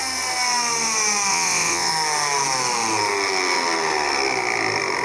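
Washing machine universal (brushed) motor running unloaded at high speed, a loud whine made of several tones that slide in pitch as it spins.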